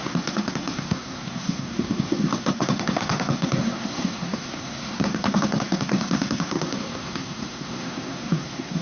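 Five-week-old Pomeranian puppies' claws clicking on a tile floor as they scamper: three quick runs of light clicks, about ten a second.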